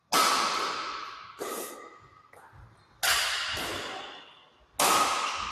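Badminton rackets striking a shuttlecock in a rally: four sharp hits about a second and a half apart, each ringing out in the echo of a large sports hall.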